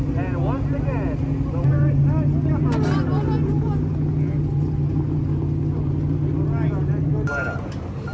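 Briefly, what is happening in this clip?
Steady low drone of dirt-track race car engines running.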